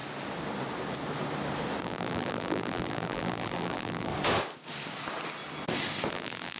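Two AR-15 rifle shots about five seconds apart, one at the very start and one a little past the middle, each with a short echo, and fainter sharp cracks near the end, over a steady background hiss.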